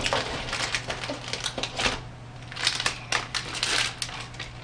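Plastic candy wrapper rustling and crinkling in irregular bursts as the packet is taken out of a cardboard snack box and handled.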